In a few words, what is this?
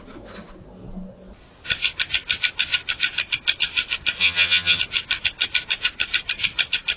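oven timer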